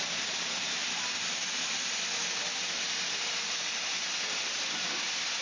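NSW C36-class steam locomotive 3642 letting off steam: a loud, steady hiss.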